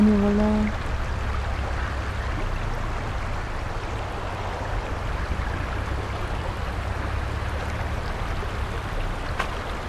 still poem, Drava, Slovenia - flux
Drava river, human voice, excavator on opposite riverbank
Starše, Slovenia, 5 October 2012